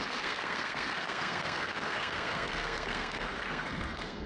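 Audience applauding, the clapping loud at first and dying away near the end.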